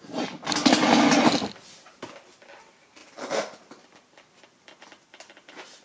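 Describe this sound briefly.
Handling noises on a workbench: scattered light knocks and rustles.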